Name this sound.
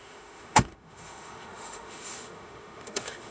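car door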